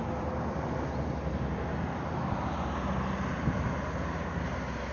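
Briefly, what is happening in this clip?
Distant Dassault Falcon 50 trijet, its turbofan engines a steady rush as it flies a touch-and-go circuit.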